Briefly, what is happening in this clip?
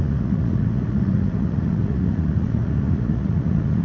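Cabin noise of a Boeing 787-9 Dreamliner: a steady low rumble of engines and airflow that does not change.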